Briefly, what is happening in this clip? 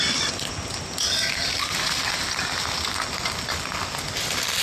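Steady rushing of river water, its level and tone jumping abruptly several times.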